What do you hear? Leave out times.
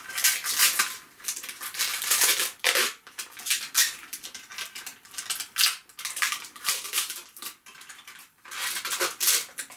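Thin plastic protective film crinkling and crackling in irregular bursts with sharp clicks as it is bent and peeled off the parts of a toy figure.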